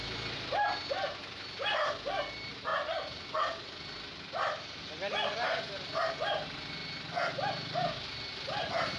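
A dog barking repeatedly, short barks coming about once or twice a second, over a steady low rumble.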